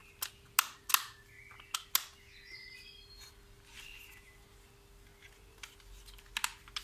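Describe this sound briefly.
Sharp plastic clicks from a Bosch GSB 18V-85 C cordless combi drill as its controls and chuck are worked by hand: about fifteen, spaced irregularly, some in quick pairs.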